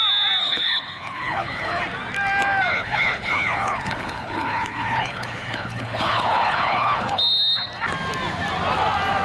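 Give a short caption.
Football crowd of spectators shouting and cheering, many voices overlapping throughout.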